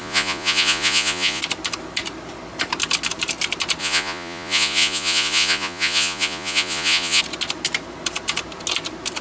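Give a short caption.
Fast typing on a Xenics Stormchaser mechanical keyboard with Cherry MX Blue clicky switches: dense runs of sharp key clicks with brief pauses.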